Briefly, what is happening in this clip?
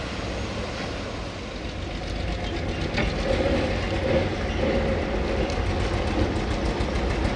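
A three-axle dump truck's diesel engine passing by.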